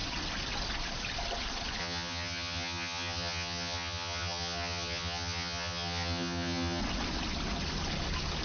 Stalos, Crete, at greek water distribution system
pipes with pipes and more pipes - greek water distribution system in the field
Stalos, Greece, May 2019